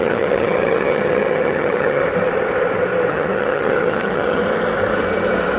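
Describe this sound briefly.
Small model steam engine running steadily on test.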